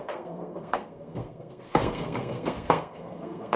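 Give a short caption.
Foosball game in play: quick, irregular clicks and knocks of the ball being struck by the table's players and of the metal rods being slammed and spun.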